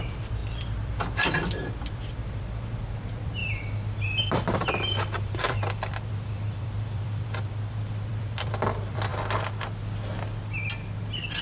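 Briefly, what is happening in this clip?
Irregular metallic clinks and taps as steel U-bolt nuts and washers are handled and threaded on by hand at a van's rear leaf-spring axle, over a steady low hum.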